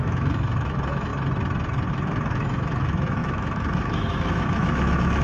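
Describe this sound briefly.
Engine and road noise heard from a moving vehicle in city traffic.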